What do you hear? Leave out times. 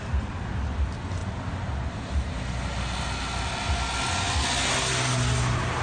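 Road traffic close by: a steady engine rumble with several vehicles passing.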